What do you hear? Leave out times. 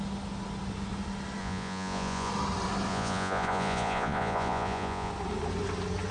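Steady hum inside a vehicle's cabin.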